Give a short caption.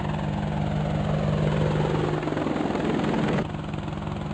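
A quadcopter drone's rotors buzzing with a steady hum.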